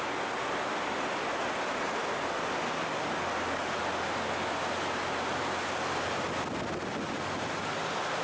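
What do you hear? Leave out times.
Steady rush of churned seawater alongside a departing ship, mixed with wind buffeting the microphone. A faint low hum runs underneath.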